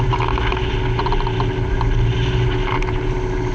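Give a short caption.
An Océanis 411 sailing yacht driving through rough sea under genoa in strong wind: wind noise and water rushing along the hull, with a faint steady hum and scattered brief clicks and knocks.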